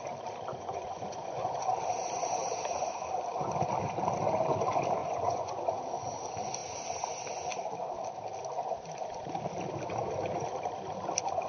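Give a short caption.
Scuba regulator breathing heard underwater through a camera housing: a hiss on each inhale.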